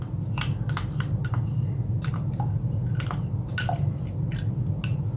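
Light clicks and taps of glassware as potato juice is poured from a drinking glass into a square glass dish, the sharpest tap about four seconds in, over a steady low hum.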